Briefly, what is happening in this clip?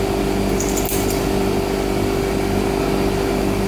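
Steady low hum of room tone.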